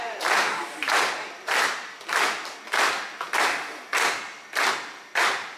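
A congregation clapping together in a steady rhythm, a little under two claps a second, with a short echo of the room after each clap.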